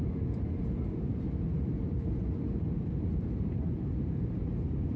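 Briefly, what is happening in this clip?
Steady cabin noise inside an Airbus A320-214, heard from a window seat: a low, even rumble of its CFM56 engines and airflow.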